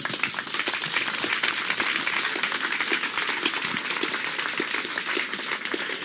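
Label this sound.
crowd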